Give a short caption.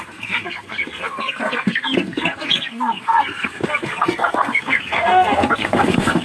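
A flock of backyard chickens clucking and calling continuously, many short overlapping calls at once: a hungry flock crowding in at feeding time.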